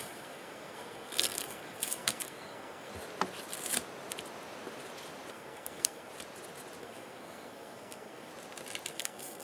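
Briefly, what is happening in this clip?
Cardboard boxes being handled and their flaps opened: scattered short scrapes, rustles and tearing sounds.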